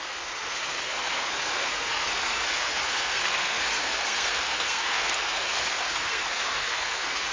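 Steady rushing of falling water, a waterfall sound that swells up over the first second and then holds even.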